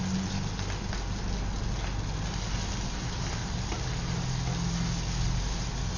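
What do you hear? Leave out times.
Corned beef sizzling as it fries in a nonstick pan while being stirred with a spatula, a steady hiss over a low hum. The meat is being fried until its moisture is gone and it turns dry and crisp.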